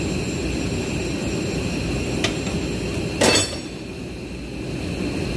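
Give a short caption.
Steady loud roar in the background.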